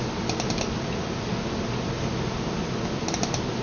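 Computer mouse clicking, two quick bursts of about four clicks each, one near the start and one near the end, over faint steady room hiss.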